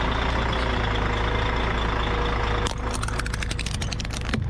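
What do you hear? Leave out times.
A 7-ton truck's engine running steadily close by while its tyre rolls over Christmas ornaments.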